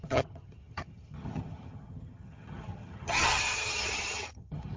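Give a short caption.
Woodworking power-tool work on wooden framing boards: short bursts of a cordless drill driving into the boards, amid knocks and clatter of lumber.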